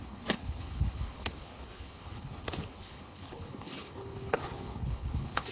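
Metal spoon clinking and scraping against an enamel basin as rice is pushed off it into a pot of boiling water: about five sharp clinks roughly a second apart, over a low rumble.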